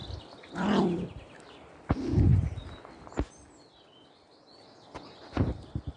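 A pack of small dogs and Samoyeds playing on grass, with two brief low dog grumbles about one and two seconds in, a sharp click near the middle, and scuffling near the end. Birds chirp faintly in the background.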